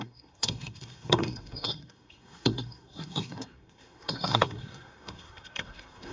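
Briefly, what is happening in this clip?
Irregular clinks and knocks from hard objects being handled.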